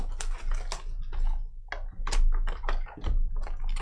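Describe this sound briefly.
Plastic shrink wrap being torn and peeled off a sealed trading-card hobby box: a dense, irregular run of crinkling crackles and rustles.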